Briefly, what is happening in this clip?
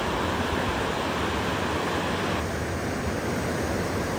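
Steady rush of a fast mountain river running over rocky rapids.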